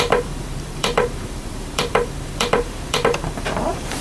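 Push button on a handheld hearing-loop field strength meter pressed about five times, each press a faint double click as it goes down and comes back up. The presses are scrolling the meter through its third-octave test frequencies.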